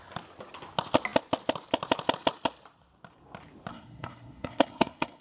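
Paintball markers firing: rapid strings of sharp pops, several a second, thinning out about halfway through and picking up again near the end.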